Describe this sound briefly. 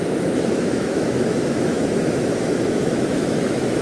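Steady rush of river water, even and unbroken.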